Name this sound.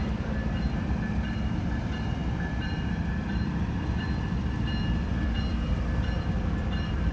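diesel locomotive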